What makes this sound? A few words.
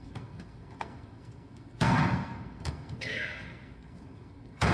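dough slam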